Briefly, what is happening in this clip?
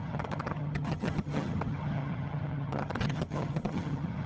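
Fireworks going off in a dense, rapid barrage.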